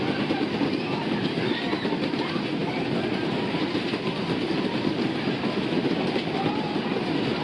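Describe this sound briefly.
Hayes Fabrications Skid fairground ride running at speed: its cars' wheels give a steady, continuous rumbling rattle over the ride floor, with faint voices over it.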